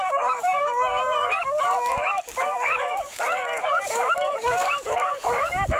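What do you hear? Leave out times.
A pack of hounds baying together, many overlapping voices calling without a break.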